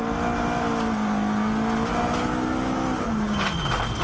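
Mk II Ford Escort rally car's engine at full revs, heard from inside the cabin over gravel road noise. The pitch holds steady for about three seconds, then drops as the revs fall.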